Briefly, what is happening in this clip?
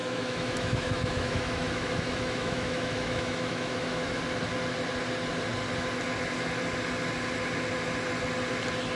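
Graphics card cooling fans, one a replacement MSI 87 mm ball-bearing fan, running at full speed: a steady loud whir with a hum of several steady tones.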